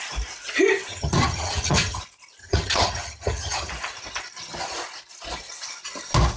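A ball bouncing and thudding a few times at irregular intervals, with two louder thuds close together near the end.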